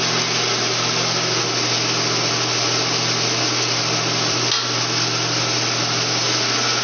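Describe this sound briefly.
Old Jet floor-standing bandsaw running steadily with no cut.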